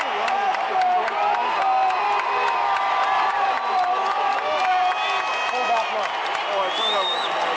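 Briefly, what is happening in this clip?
Large football stadium crowd: many voices talking and shouting at once, loud and steady.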